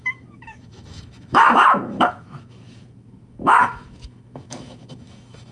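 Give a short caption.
Dog barking off camera.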